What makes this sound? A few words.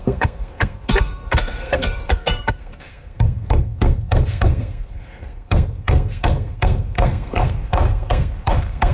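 tamping gravel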